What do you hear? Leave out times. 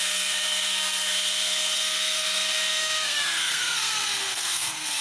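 Angle grinder with a sanding pad running against a wooden axe handle, a steady whine.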